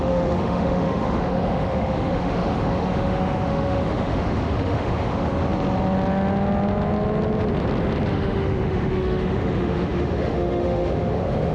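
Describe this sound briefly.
BMW S1000RR inline-four engine pulling on the road, its revs climbing and dropping several times as the throttle opens and closes.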